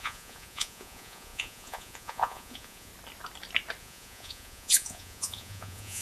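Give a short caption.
A person chewing raw salmon sashimi close to the microphone: soft, wet mouth smacks and clicks at irregular intervals.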